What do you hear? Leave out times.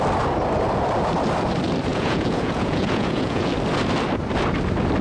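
Wind blowing across the microphone: a steady, loud rush that holds throughout with small gusty swells.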